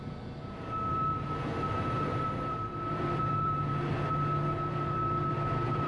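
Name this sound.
combine harvester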